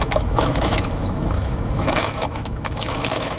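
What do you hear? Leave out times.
Close-up crunching of someone chewing crispy deep-fried chip-shop food, battered pizza and chips: irregular crackly crunches that come in several short runs.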